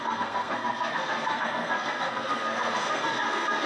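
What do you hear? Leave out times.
A train running along the track.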